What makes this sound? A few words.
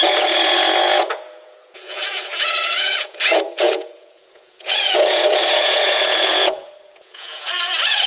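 cordless drill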